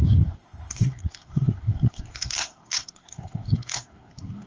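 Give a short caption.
A 3x3 Rubik's cube being turned by hand during a speed solve: irregular sharp plastic clicks as the layers are twisted, with dull low thumps now and then from handling.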